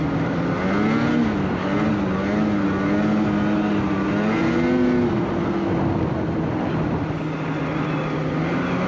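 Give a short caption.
Polaris 850 Patriot two-stroke snowmobile engine running along the trail, its pitch rising and falling again and again as the throttle is worked.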